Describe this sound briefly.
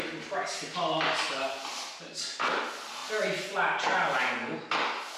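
Steel plastering trowel scraping in repeated short strokes over damp, freshly sponge-floated plaster: a dry pass that compresses the plaster and cleans up the edges and ceiling line.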